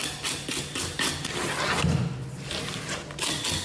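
Rapid, rhythmic strokes of a metal fish scaler scraping scales off a mutton snapper, about four strokes a second, with a pause about one and a half seconds in and one heavy low thump about two seconds in.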